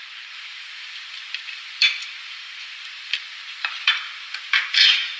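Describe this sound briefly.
Metal clinks and scrapes as a coil-spring strut is handled and seated in a spring compressor's jaws: a scattering of sharp clicks.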